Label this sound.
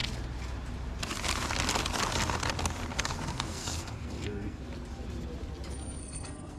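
paper bag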